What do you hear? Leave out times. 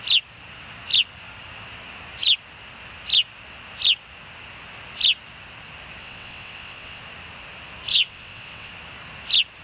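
Osprey calling on the nest.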